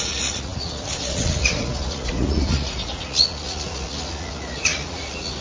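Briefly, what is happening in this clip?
Outdoor ambience.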